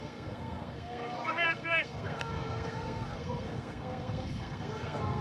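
Players on the field talking and calling to one another, faint and distant over a low steady rumble, with two short loud high-pitched shouts about one and a half seconds in.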